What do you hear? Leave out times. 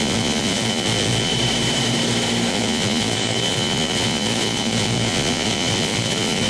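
Steady mechanical hum and rushing noise of reef aquarium equipment (pumps and fans), with a thin high whine over a low drone.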